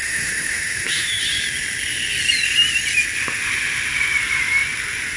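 Bearing in a dental handpiece head spinning down: a faint, wavering whine that slowly falls in pitch over a steady hiss, with a couple of light clicks.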